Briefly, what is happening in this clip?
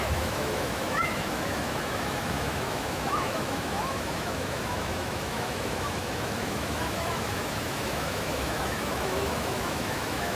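Steady rush of a large indoor waterfall, the Rain Vortex at Jewel Changi Airport, with faint voices of people around it.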